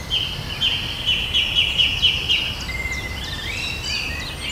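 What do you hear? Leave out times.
Small songbirds singing in short, separate phrases, several of them fast trills, over a faint steady low background rumble.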